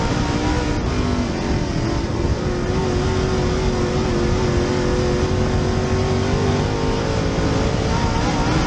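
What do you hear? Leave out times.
Super Late Model race car's V8 engine heard from inside the car, running hard.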